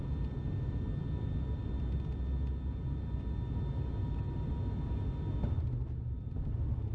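Turboprop airliner's engines and propellers droning in the cabin during landing, over a heavy low rumble. Steady high whining tones run through it and cut off about five and a half seconds in.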